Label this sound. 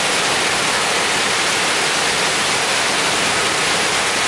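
rain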